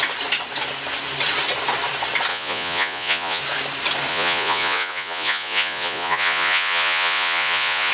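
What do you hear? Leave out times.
Micro switch automatic assembly machine running: a steady hiss with dense, rapid clicking of its mechanisms.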